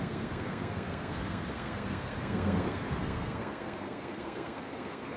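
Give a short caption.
Heavy rain pouring down steadily, a dense even hiss.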